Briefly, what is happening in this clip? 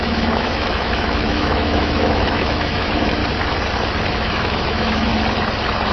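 Water gushing steadily out of a hose through an egg-shaped nozzle fitting, a constant even rush with a faint low hum under it.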